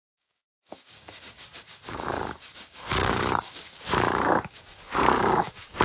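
Cat-like purring from a contented dog having its forehead scratched: a rhythmic rumble that swells and fades about once a second, starting about one and a half seconds in.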